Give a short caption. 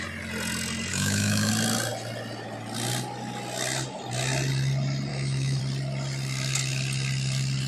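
Powertrac Euro 50 tractor's diesel engine running under load as it pulls a trolley heaped with mud over soft ground. Its note rises and falls a few times.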